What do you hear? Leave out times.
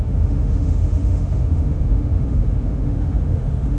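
A car driving at a steady speed: a continuous low rumble of engine and road noise.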